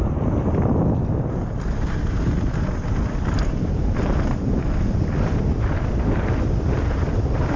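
Wind buffeting an action camera's microphone during a fast mountain bike descent, a loud steady rumble. From about one and a half seconds in, the bike knocks and clatters over bumps on the dirt trail about twice a second.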